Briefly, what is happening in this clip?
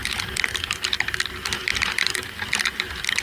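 Rain hitting close to the microphone: a dense, irregular crackle of small clicks that goes on throughout.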